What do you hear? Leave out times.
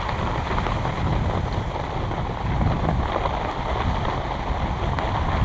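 Skis sliding over packed snow while being towed up a button drag lift: a steady crackling scrape, with low wind rumble on the microphone.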